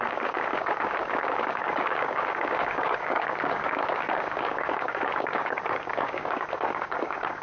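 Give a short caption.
Small crowd applauding.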